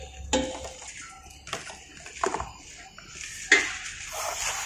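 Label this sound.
sand rammer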